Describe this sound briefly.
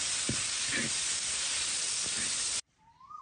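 Stir-fry sizzling loudly in a large wok as sliced vegetables and meat are turned with a metal spatula.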